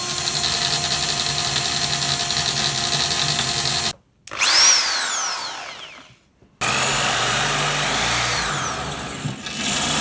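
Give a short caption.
Electric drill drilling out a stripped screw in an Apple eMac's case.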